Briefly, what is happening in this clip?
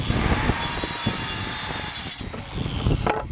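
DeWalt circular saw cutting across lumber boards, about ten cuts in a row with short pauses between.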